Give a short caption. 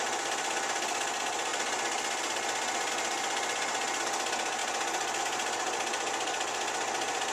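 Home-movie film projector running: a steady, even mechanical whirr and clatter from the film-advance mechanism.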